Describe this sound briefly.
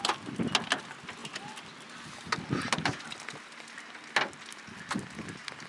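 Hail and rain coming down in a thunderstorm: a steady hiss of rain with frequent, irregular sharp knocks of hailstones striking, going on throughout.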